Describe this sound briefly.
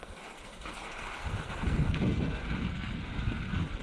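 Wind buffeting a helmet camera's microphone over the rumble and rattle of a mountain bike's tyres rolling down a rocky dirt trail.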